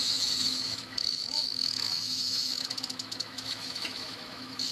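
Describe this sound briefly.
Fishing reel drag buzzing, high and steady, as hooked fish take line.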